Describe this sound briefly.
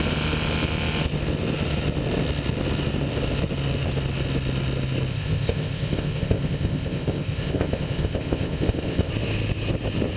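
1959 Norton Dominator 600 parallel-twin engine, freshly overhauled, running steadily under way. Its pitch shifts several times as the speed changes.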